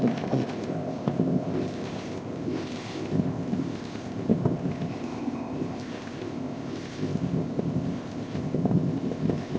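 Outboard motor running steadily, driving an inflatable boat along a river, with wind buffeting the microphone in gusts.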